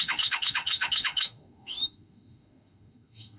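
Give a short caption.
Yellow-vented bulbul singing in loud, repeated outbursts.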